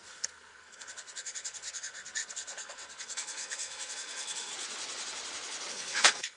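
Felt-tip marker scratching on drawing paper in fast, short strokes as colour is scribbled in, growing louder, with one louder scrape near the end.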